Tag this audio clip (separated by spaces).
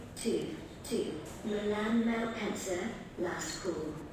Airport ambience environment field-recording people relaxing ttsvoice voice